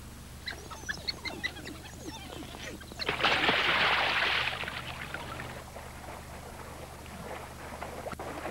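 African wild dogs giving short, high, bird-like twittering calls, then a loud rush of splashing water as a dog charges through a pool. Fainter splashes and calls follow.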